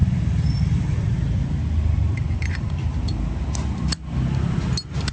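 A steady low rumble of road traffic, and from about halfway through a string of sharp metallic clicks and clinks from Zippo lighters being handled.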